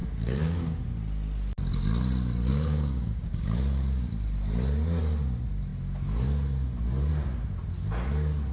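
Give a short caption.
Porsche 911 GT3 RS's 4.0-litre naturally aspirated flat-six through an IPE titanium exhaust, valve open. It is first blipped repeatedly while standing.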